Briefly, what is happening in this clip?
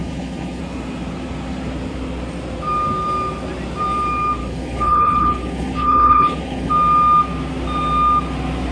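Bobcat skid-steer loader's diesel engine running steadily.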